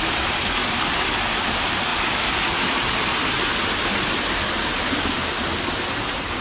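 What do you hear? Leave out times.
A small waterfall splashing over rock ledges into a shallow pool, making a steady rushing hiss.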